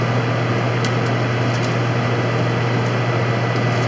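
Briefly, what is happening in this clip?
A steady low hum over an even hiss, like a fan or small motor running, with a few faint high ticks.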